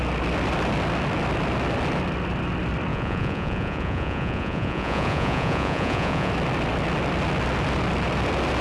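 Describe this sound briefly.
Two-seat paratrike's engine and propeller running steadily in flight, with a rushing noise that swells and eases in stretches over the engine drone.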